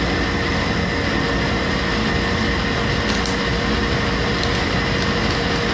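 Steady mechanical hum of a running room appliance such as a fan, with a faint constant whine over it. Faint clicks from handling paper petals and scissors come at the start and about three seconds in.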